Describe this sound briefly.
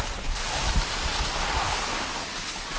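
Skis scraping and hissing over slushy spring snow while skiing moguls, with wind buffeting the microphone in gusts.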